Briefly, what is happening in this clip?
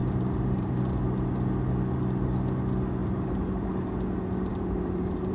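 Iveco Tector 6 six-cylinder diesel bus engine running steadily, a deep rumble with a constant hum, the pitch unchanging.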